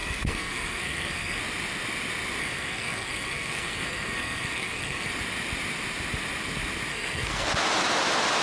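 Steady rush of a waterfall and heavy rain, with a single low thump about half a second in. About seven and a half seconds in, the rushing turns louder and fuller.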